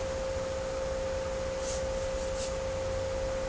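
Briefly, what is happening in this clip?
A steady single-pitched electrical hum that holds without change, over a faint low rumble.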